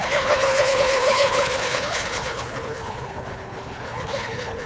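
Radio-controlled racing boats running flat out on the water, their high-pitched engine note warbling up and down in pitch. The sound swells as boats pass close in the first couple of seconds, then eases.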